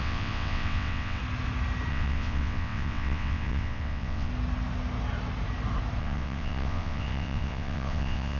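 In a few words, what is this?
background noise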